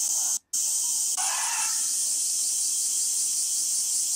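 Loud, steady, high-pitched shrill of a summer cicada chorus. It drops out for a split second about half a second in.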